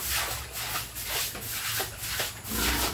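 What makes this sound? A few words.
scrubbing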